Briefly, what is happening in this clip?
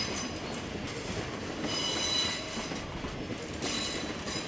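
Freight train pulling slowly out of a freight terminal, wheels clicking over rail joints.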